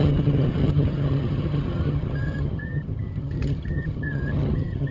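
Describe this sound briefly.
Wind rushing over the microphone in paraglider flight.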